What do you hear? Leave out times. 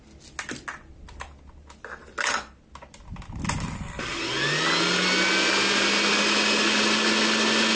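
Hard plastic toy pieces clicking and tapping as they are handled.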